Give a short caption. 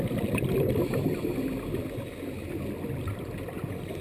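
Scuba diver's exhaled breath bubbling out of the regulator, heard underwater.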